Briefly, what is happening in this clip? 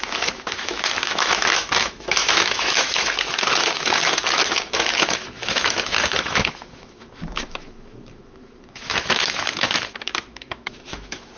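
Brown kraft paper bags rustling and crinkling as they are handled and packed, in irregular bursts with short pauses between them.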